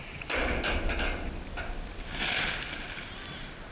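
A BASE jumper leaving a steel bridge and his parachute deploying below: a sudden loud rush about half a second in, a few short knocks and rustles, then a second loud rush of the canopy opening about two and a half seconds in.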